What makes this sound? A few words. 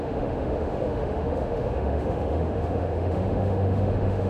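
background noise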